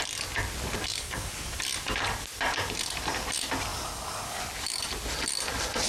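Socket ratchet clicking faintly in short, irregular runs as the already-slackened drive-flange bolts on a Land Rover rear hub are wound out.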